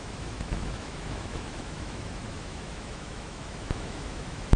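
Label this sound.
hiss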